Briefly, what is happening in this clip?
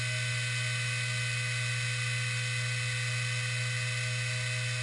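Small hobby CNC router milling a quadcopter arm out of a sheet: the spindle runs steadily with a whine of several fixed high tones over a strong low hum while the bit cuts.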